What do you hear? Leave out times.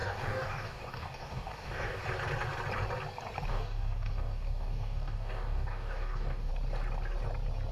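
Underwater running of a mini submarine, heard through the camera's waterproof housing: a steady low hum with rushing water and streams of bubbles.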